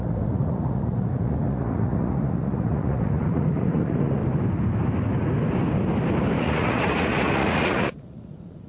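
Rockwell B-1B Lancer's four afterburning turbofan jet engines at takeoff power: a heavy, rumbling jet roar with a whine that slowly rises in pitch as the bomber rolls and lifts off. The roar cuts off suddenly about eight seconds in, leaving a much quieter background.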